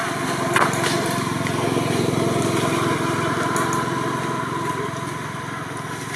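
A motor engine running, growing louder over the first few seconds and then fading away, like a vehicle passing by. A single sharp click sounds just under a second in.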